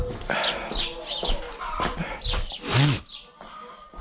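Farmyard animal calls: repeated short high chirps, with one short, lower call about three seconds in.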